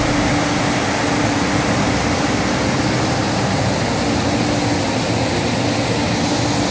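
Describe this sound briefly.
Water falling down a granite wall fountain: a steady, even rush.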